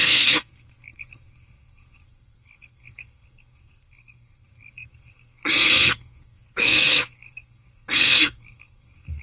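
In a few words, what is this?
barn owl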